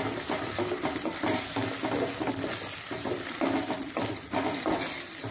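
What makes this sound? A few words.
frying pan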